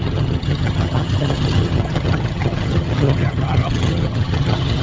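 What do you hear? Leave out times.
Boat motor running steadily at trolling speed, a constant low hum, with faint voices now and then.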